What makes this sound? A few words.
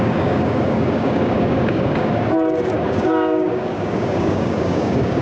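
steam whistle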